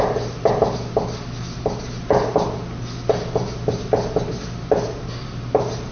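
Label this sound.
marker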